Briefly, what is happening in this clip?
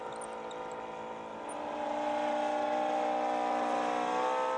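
Engine of a large radio-controlled Polikarpov Po-2 biplane model in flight.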